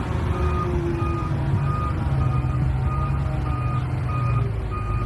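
Reversing alarm on a loaded Hyundai dump truck, beeping steadily about twice a second over the truck's engine running.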